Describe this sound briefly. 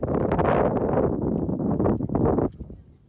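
Wind buffeting a phone's microphone.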